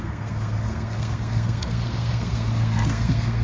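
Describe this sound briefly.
A steady low mechanical hum, like an engine or machine running, with scattered light clicks and scuffs as two dogs wrestle and play.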